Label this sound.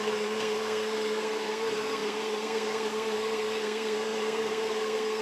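blender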